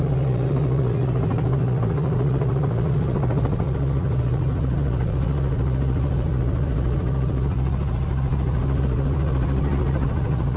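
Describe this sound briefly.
Robinson R44 helicopter's engine and rotors running with a loud, steady drone, heard from inside the cabin as it comes in low and sets down at the heliport.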